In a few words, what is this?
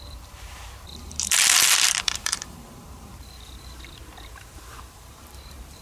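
pearls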